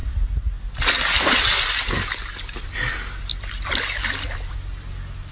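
Water splashing and sloshing, over a steady low rumble, with the splashing getting fuller from about half a second in.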